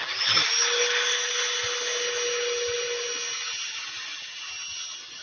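Handheld electric drill with a foam-backed sanding disc running against a maple burl platter turning on a wood lathe, power sanding. It makes a steady high motor whine over a sanding hiss and eases off gradually toward the end.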